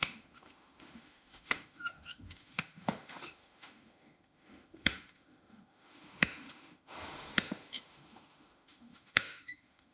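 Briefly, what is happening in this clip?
Hoof nippers cutting through a horse's hoof wall: an irregular series of sharp snaps and clicks.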